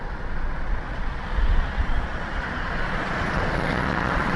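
A car passing on the street, its tyre and road noise growing louder through the second half.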